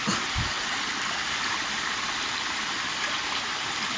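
Steady hiss of a shallow creek flowing over rocks, with one short knock just after the start.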